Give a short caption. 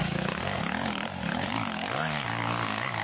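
Dirt bike engines revving hard and easing off as riders accelerate through corners, the pitch rising and falling again and again. The sound changes abruptly several times where one clip gives way to the next.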